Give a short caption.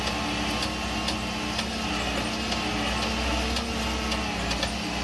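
Skid steer engine running steadily, heard from the operator's seat in the cab, with scattered clicks and rattles from the machine as it works.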